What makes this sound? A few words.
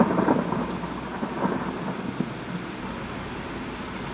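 thunder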